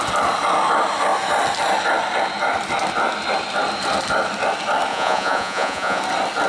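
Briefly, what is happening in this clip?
MTH-built Lionel Blue Streak #265E O-gauge model steam locomotive and coaches running on three-rail track, with a rapid, steady clatter of the wheels on the rails.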